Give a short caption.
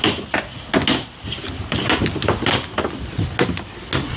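Ball hockey sticks clacking on a plastic shooting pad as balls are shot at a goalie and net, the balls smacking into pads and netting: a steady stream of sharp, irregular knocks.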